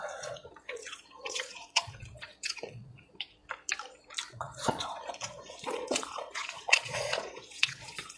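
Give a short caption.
Wet, sticky squishing of a bare hand kneading rice with a soft vegetable curry on a steel plate, along with close-up chewing and lip smacks, in an irregular run of short clicks and smacks.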